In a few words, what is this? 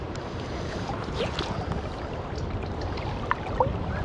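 stream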